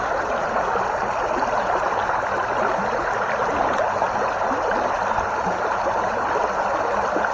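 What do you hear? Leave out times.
Shallow creek water running steadily over a rippling riffle.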